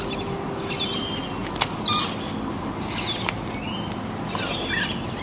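Birds chirping on and off, with a few faint clicks and a short, slightly louder burst about two seconds in.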